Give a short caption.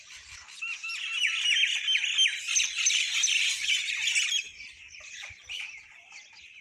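House sparrows and common mynas chirping and calling as a flock.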